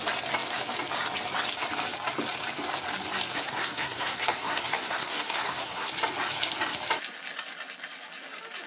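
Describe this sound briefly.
Thick carrot halwa sizzling and bubbling in a metal kadhai while a spatula stirs and scrapes through it, the halwa being cooked down until thick.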